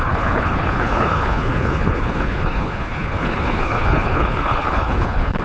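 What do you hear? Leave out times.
Yamaha MT-07's 689 cc parallel-twin engine running under way, its revs climbing and dropping several times as the rider opens and closes the throttle, over a steady low rumble.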